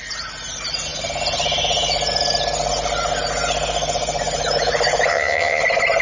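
Nature ambience fading in and growing louder: birds chirping over a fast, pulsing trill. Near the end a run of short rising chirps repeats about three times a second.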